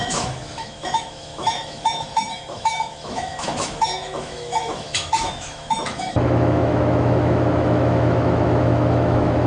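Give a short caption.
Dairy barn sounds: scattered metallic clanks and short pitched clinks around cows in a tie-stall barn.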